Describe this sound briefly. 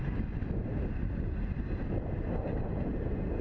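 Railroad flatcars of a freight train rolling past on the track: a steady rumble and rattle of steel wheels on rail, with wind buffeting the microphone.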